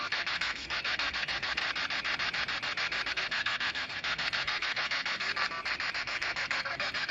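Spirit box sweeping through radio stations: steady static chopped into short pulses many times a second. Near the end there is a brief fragment that the uploader captions as 'gilligan', taken for a possible spirit voice.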